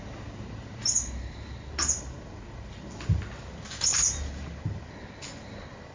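Three short, high-pitched bird-like chirps, the last one the loudest, with a soft low thump between the second and third.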